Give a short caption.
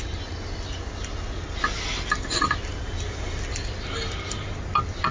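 Potassium permanganate and antifreeze mixture fizzing faintly with scattered small crackles and ticks as the reaction heats up before it ignites, over a steady low rumble.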